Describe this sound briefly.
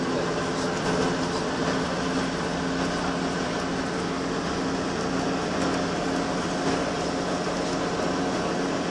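Inside a Volvo B10BLE single-deck bus on the move: the rear-mounted six-cylinder diesel runs at a steady pitch under an even rush of road and tyre noise, with small interior rattles.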